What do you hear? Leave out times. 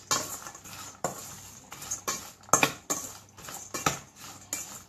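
Dried fish, chopped onion and salt being stirred and tossed in a stainless steel bowl, scraping and clinking against the steel in irregular strokes.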